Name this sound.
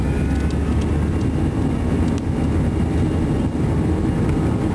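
jet airliner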